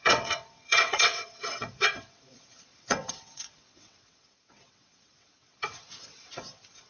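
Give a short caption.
Clicks and knocks from the front steering and suspension of a late-1990s Toyota Sienna as the tie rod and nearby links are rocked by hand to check for play.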